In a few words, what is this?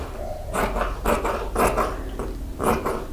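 scissors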